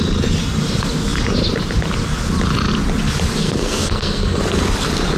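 Cat purring, a low steady rumble, while being stroked: a sign of a contented cat.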